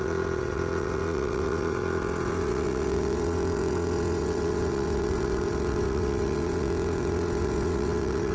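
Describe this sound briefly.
Small piston air compressor running steadily with a constant hum, feeding a paint spray gun.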